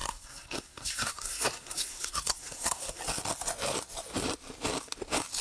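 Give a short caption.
Ice frozen with basil seeds being bitten and chewed close to a clip-on microphone: rapid, continuous crunching.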